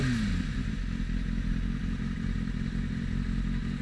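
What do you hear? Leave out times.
Sport motorcycle engine idling steadily.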